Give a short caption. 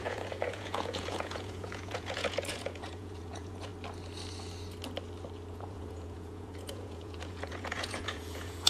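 Biting into and chewing a McDonald's Big Mac.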